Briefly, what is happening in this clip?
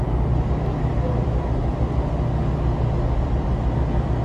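Steady hum of road traffic, an even low rumble with no separate passing vehicles standing out.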